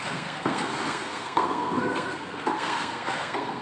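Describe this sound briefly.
Tennis ball being struck by rackets and bouncing on the court during a doubles rally.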